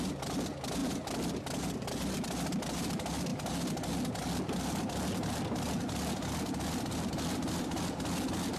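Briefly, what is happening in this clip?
Rolls-Royce Griffon Mk58 60° V12 aero engine running on a test stand, its exhaust coming straight out of open exhaust ports: a loud, steady, fast firing beat with a hissing top end.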